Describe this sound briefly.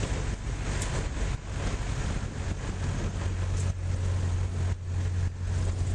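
Vehicle engine running with a deep steady drone, heard from inside the cab, mixed with road noise and knocks and rattles from the body over a rough dirt track.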